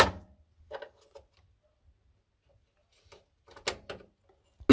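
Sharp metal clinks and knocks from a screwdriver and screws being handled against a boiler's sheet-metal plate, a scattered series of taps with the loudest just after the start and another near the end.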